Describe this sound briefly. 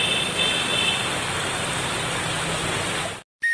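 Steady rush of a shallow rocky stream.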